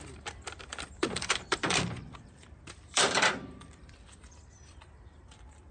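A hand tool working a part off a chainsaw on a truck's steel tailgate: many light clicks and rattles, a louder clatter about one and a half seconds in, and one loud knock about three seconds in.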